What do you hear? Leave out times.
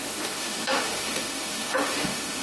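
Beaten eggs sizzling in a hot oiled pan as a wooden spatula stirs and scrambles them.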